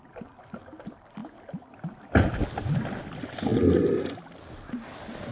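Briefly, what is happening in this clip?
Water splashing and gurgling as a Murray cod swirls at the surface around a retrieved lure, faint and irregular.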